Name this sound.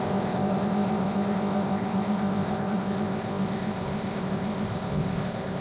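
spray gun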